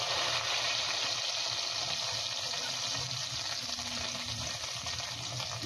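Hot ghee tempering with cumin and curry leaves (tadka) poured into cooked masoor daal in a clay pot, sizzling hard and slowly dying down. A spoon stirs it near the end.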